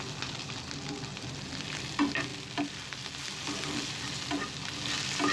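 Chopped onions going into hot oil in a non-stick frying pan and sizzling as they are stirred with a spoon, with scattered light knocks and scrapes of the spoon. The sizzle grows louder near the end.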